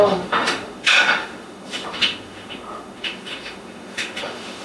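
A few sharp knocks and clatters, the loudest about a second in and dying away quickly, followed by scattered lighter clicks, with a voice trailing off at the very start.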